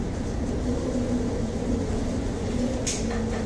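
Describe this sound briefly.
Steady low drone of a rescue ship's engines and the storm, heard inside the bridge as it plunges through heavy seas.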